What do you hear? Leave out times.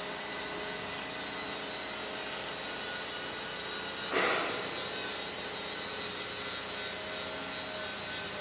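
Heavy crane machinery running.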